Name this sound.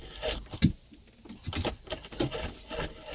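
auger bit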